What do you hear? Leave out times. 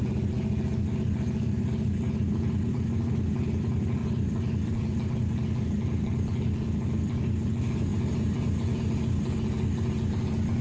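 Drag-race motorcycle engine running steadily on its stand, at an even pitch and level without revving.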